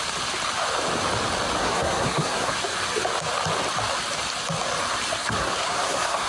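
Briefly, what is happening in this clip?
Heavy rain falling steadily, an even hiss with scattered light taps of drops.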